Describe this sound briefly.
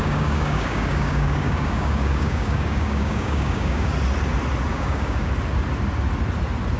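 City street traffic noise: a steady, deep rumble of road vehicles.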